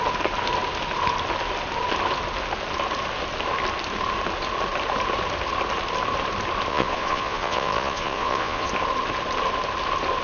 Keszthely, Varosi Park, frog
Hungary, Balaton Lake, Keszthely, frog, rain
Erzsébet királyné St, Hungary, 22 April